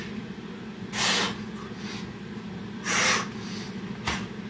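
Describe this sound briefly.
A man breathing hard from the exertion of burpees.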